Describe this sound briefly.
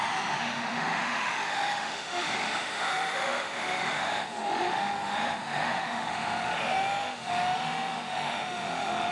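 Chrysler Valiant's 360 V8 held at high revs in a burnout, its rear tyres spinning. The engine note rises and falls over and over as the throttle is worked, with the rush of the tyres beneath it.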